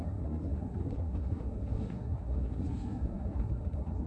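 Steady low rumble of a car idling, heard from inside its closed cabin.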